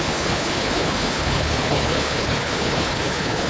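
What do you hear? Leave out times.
Giessbach waterfall's water rushing, a loud, steady, even noise.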